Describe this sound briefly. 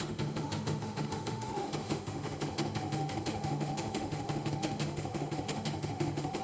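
CNY computerised embroidery machine stitching.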